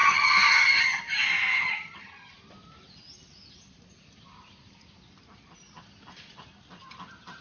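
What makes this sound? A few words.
rooster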